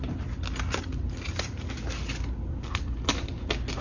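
Paper handling: light rustling with scattered crisp ticks as cash bills and paper budget envelopes are handled.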